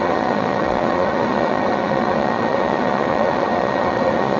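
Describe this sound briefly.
Eureka ESP self-propelled upright vacuum cleaner running steadily while standing still: an even, unbroken noise of motor and airflow with a faint steady high whine through it.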